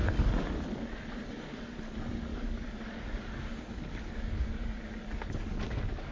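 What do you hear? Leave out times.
Mountain bike riding on a dirt trail: wind buffeting the microphone over tyre rumble, swelling and easing in long stretches, with a few sharp clicks and clatters from the bike.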